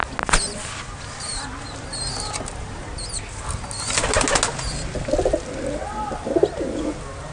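Domestic pigeons on a concrete floor: sharp clatters just after the start and a quick run of wing flaps about halfway through, then low wavering cooing.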